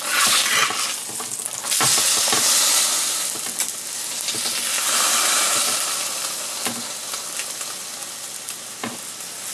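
Qeema-stuffed paratha sizzling as it fries on a tawa (flat griddle), with a slotted metal spatula pressing and pushing it across the pan and clicking against it a few times. The sizzle swells loudest a little over one and a half seconds in and eases off toward the end.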